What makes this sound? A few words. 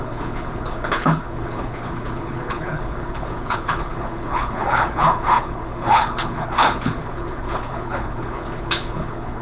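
light fixture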